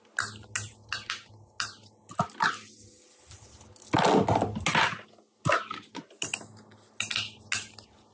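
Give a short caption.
Silicone pop-it fidget toys and small plastic fidget spinners being handled, stacked and set down on a table: irregular clicks, taps and soft knocks in quick runs.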